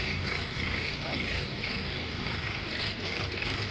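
Farm tractor's diesel engine running steadily.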